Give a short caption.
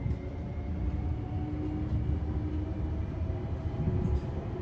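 Inside a TriMet MAX light rail car (Siemens S70) running between stations: a steady low rumble of wheels on track under the whine of the electric traction motors.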